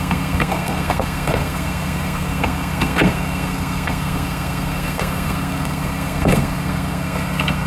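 Scattered clicks and knocks of hand tools on plastic bumper and splash-shield fasteners while small 8 mm screws are removed, the sharpest knock about a third of the way in and another near the end, over a steady low shop hum.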